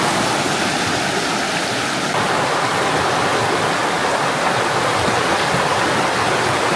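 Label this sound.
creek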